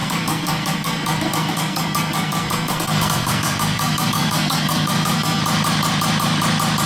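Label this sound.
moped engine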